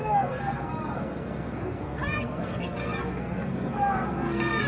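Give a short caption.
Scattered shouts and calls of players and coaches across an outdoor lacrosse field, with a steady low hum underneath.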